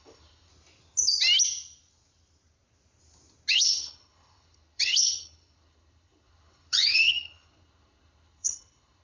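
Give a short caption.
Female European goldfinch calling.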